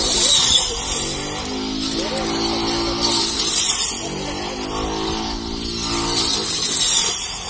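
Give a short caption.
Battery-powered brush cutter's electric motor whining as its blade cuts standing wheat, the pitch sagging and rising with each sweep through the stalks. Each of about four sweeps brings a surge of swishing, rasping noise as the stalks are cut.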